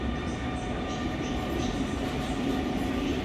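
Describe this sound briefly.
Passenger coaches of a PKP Intercity train rolling out of an underground station platform and picking up speed: a steady rumble of wheels on rail that grows a little louder.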